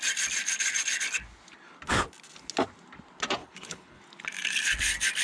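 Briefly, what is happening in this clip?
Wire bristles of a battery-terminal cleaning brush scraping inside a battery cable clamp as it is twisted back and forth in quick strokes, cleaning corrosion off the clamp's contact surface.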